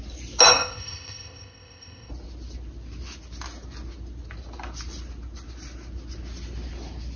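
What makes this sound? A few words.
spoon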